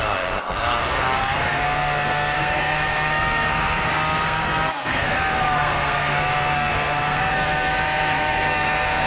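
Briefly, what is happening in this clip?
Falcon two-stroke chainsaw cutting through a felled rubber-tree trunk under load, its pitch wavering as the bar bites.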